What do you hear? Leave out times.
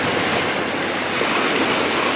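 Sea waves washing onto the beach: a steady, even rush of surf, with a little wind.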